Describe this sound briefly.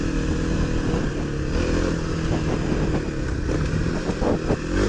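2023 Kawasaki KLX300's single-cylinder four-stroke engine running steadily while riding a dirt trail, its revs climbing and easing with the throttle, with about three clear rises in pitch.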